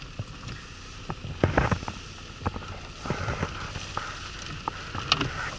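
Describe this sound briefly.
Wind and rain on a parked car, heard from inside the cabin.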